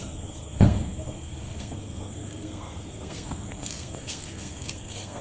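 Crickets chirping steadily in the background, with a single dull thump about a second in.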